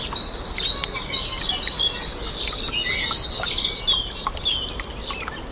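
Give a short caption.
Small songbirds chirping and trilling, several at once, in quick overlapping phrases.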